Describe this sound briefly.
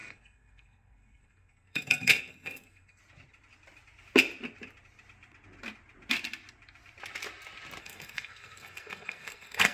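Kitchenware being handled: a string of separate clinks, clacks and knocks as things are picked up, moved and set down.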